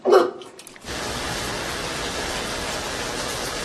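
A woman's single short, loud retch over a toilet bowl, followed from about a second in by a steady hiss with a faint low hum.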